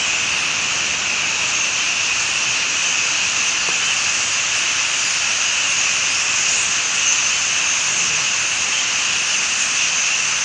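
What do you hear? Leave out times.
A huge mass of starlings calling all at once as they gather to leave their roost: a steady, high-pitched din in which no single call stands out.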